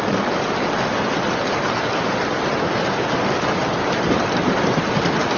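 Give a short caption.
Steady rain falling.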